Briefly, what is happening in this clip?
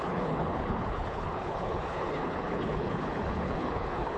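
Passenger train of blue coaches running through the station past the platform: a steady rushing rumble of wheels on rails.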